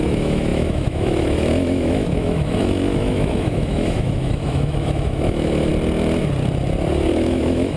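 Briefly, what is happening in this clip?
Dirt bike engine running under a rider on a trail, its pitch climbing and dropping several times as the throttle is opened and closed.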